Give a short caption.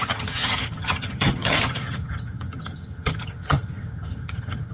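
Close-up handling noise of twine being knotted around a paper button closure on a paper envelope: scattered small clicks and rustles of fingers, twine and paper over a steady low hum.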